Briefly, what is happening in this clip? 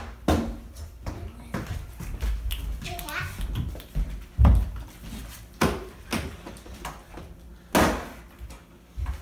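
Plastic water bottle being flipped and thudding down again and again, about ten sharp knocks and clatters spread out.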